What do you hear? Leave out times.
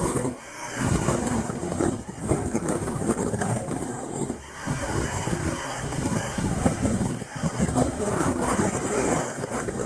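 Strong gusty wind blowing across the microphone: a rough rushing noise that swells and dips with the gusts.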